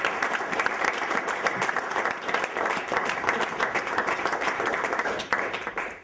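Audience applauding, a dense patter of clapping that dies away shortly before the end.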